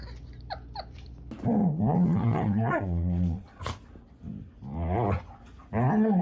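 A dog play-growling while wrestling with another dog: long, wavering growls that start about a second in and come twice more towards the end.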